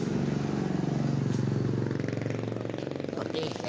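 A vehicle engine running steadily close by, then easing off about three seconds in as a voice starts.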